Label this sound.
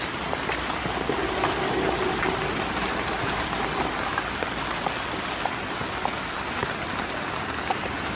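rain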